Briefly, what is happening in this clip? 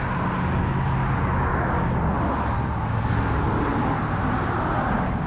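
Steady road traffic noise from vehicles passing on the highway: a continuous rumble and hiss with no single event standing out.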